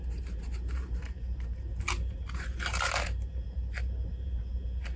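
A thin plastic portion cup holding two whole cloves, handled and turned in the hand: a short scratchy noise about two seconds in and a longer one about three seconds in, with a few faint ticks, over a steady low hum.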